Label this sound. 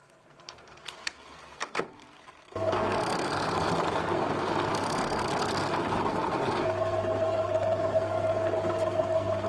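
metal lathe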